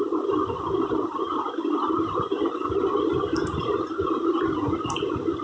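Oil pastel scribbled back and forth on paper in quick, irregular strokes, over a steady hum of room noise.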